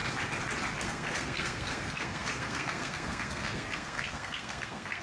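Crowd applauding, dense at first, then thinning to scattered separate claps and fading near the end.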